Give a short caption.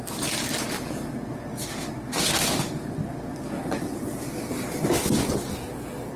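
Kittens scampering and tussling: a scattering of short scuffles, rustles and light knocks.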